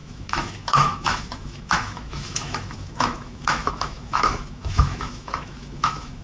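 Hands kneading soft, oiled dough in a stainless steel bowl: irregular wet squelches and slaps, about two a second.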